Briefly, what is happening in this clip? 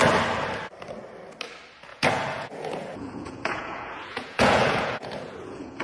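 Skateboard on concrete.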